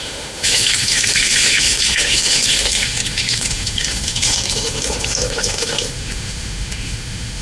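Water being poured into a container, splashing. It starts abruptly about half a second in and stops about five and a half seconds in.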